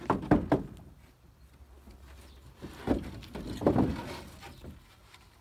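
Rough-sawn pine 2x6 boards knocking and scraping against each other as they are pulled from a stack in a pickup bed: three sharp knocks about half a second in, then a longer clatter and scrape around three to four and a half seconds in.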